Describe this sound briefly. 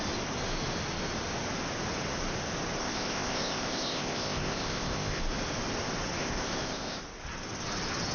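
Steady rushing of a river over rocks, an even, unbroken noise.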